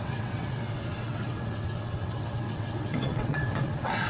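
Steady sizzle of beef frying in an oiled pan, over a low steady hum. A few sharp clicks and knocks come in the last second and a half.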